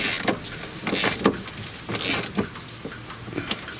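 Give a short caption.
Ratchet wrench tightening the subframe silentblock bolts.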